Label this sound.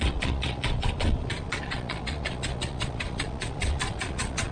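paintbrush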